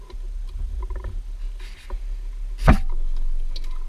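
Plastic tie-wraps being fitted and pulled tight by hand around the rubber boot of a jet ski drive shaft coupling, with small clicks and a short rasp. One sharp knock comes about three seconds in, over a steady low hum.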